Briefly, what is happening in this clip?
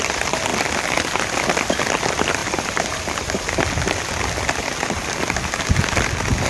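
Heavy downpour: rain falling steadily on wet stone paving, with many close drops ticking sharply through the hiss.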